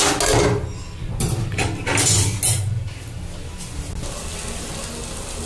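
Metal slotted spoon stirring and scraping thick curd masala gravy in a kadai, with loud strokes in the first second and a few lighter scrapes and clicks around two seconds in, then only a faint steady hiss.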